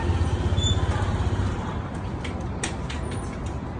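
Street traffic: a motor vehicle's low engine rumble that fades away a little under halfway through, with a couple of short high squeaks near the start and a few light clicks later.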